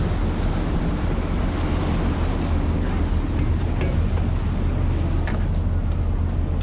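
Harbour ferry's engine running with a steady low hum under the rush of churning wake water and wind. A few light knocks of footsteps on the steel stair treads come about three and a half and five and a half seconds in.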